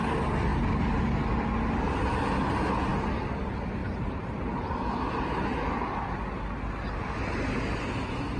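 Outdoor roadside ambience: steady road-traffic noise with a low hum, starting suddenly and loudest at the very start, then easing off a little.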